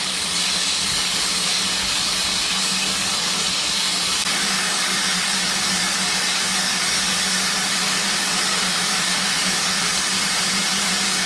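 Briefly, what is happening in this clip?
BR Standard Class 5MT 4-6-0 steam locomotive venting steam: a loud, steady hiss with no exhaust beats.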